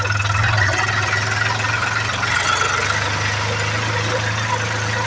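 New Holland tractor's diesel engine running steadily as the tractor drives, with a low, even drone. It swells briefly about half a second in, then holds level.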